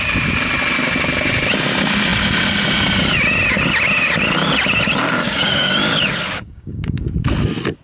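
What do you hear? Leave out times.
Cordless drill driving a titanium-coated HSS step drill bit through a thin metal channel: two long runs of motor whine and bit grinding on metal with a short pause between them.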